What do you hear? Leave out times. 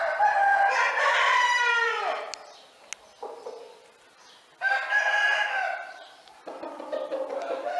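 Roosters crowing: four long calls one after another.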